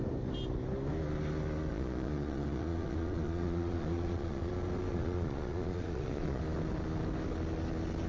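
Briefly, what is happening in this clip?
Yamaha R15M's 155 cc single-cylinder engine running at speed on the road, its pitch climbing slowly and dipping several times as the revs change, over steady wind rush.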